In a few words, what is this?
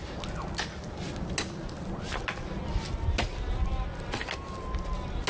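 pickaxe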